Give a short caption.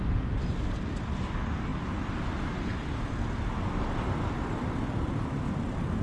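City street traffic heard from a moving bicycle: car engines and road noise, steady in level.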